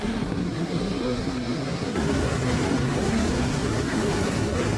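Metro train running through an underground station: a steady rush of noise over a deep rumble, the rumble growing heavier about two seconds in.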